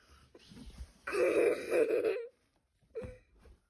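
A loud, raspy, wordless vocal shriek lasting about a second, starting about a second in, followed by a short breathy sound near the end.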